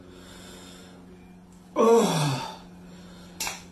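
A woman's breathy, wordless "mmm" of enjoyment while eating, falling in pitch, about halfway in; a brief sharp click follows near the end, over a faint steady hum.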